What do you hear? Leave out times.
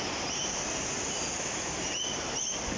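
Water rushing down a small rocky cascade, a steady rush.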